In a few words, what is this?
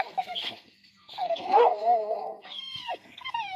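dog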